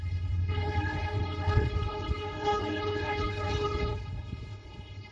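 Locomotive horn of a passing passenger express, one long steady blast of about three and a half seconds, sounding over a continuous low rumble.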